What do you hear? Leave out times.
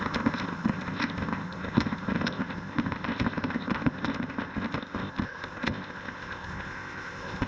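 Can-Am Spyder F3-S's Rotax three-cylinder engine running at road speed, with wind rushing and crackling over the onboard camera's microphone.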